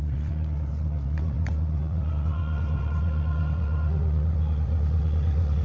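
An engine running steadily nearby: a constant low rumble that grows slightly louder, with a couple of faint clicks about a second in.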